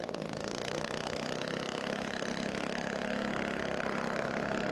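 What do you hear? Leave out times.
The 3W-55 two-stroke petrol engine of a 1/5-scale model Spitfire running, its pitch rising and falling with the throttle as the model taxis.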